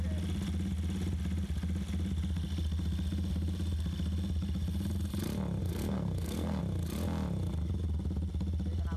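Single-cylinder Honda Tiger engine, running open carburettor intake and an aftermarket exhaust, idling steadily, with a few short throttle blips about five to seven seconds in.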